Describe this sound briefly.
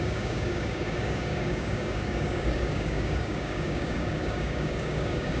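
Steady mechanical hum of a quay crane's hoist and trolley machinery.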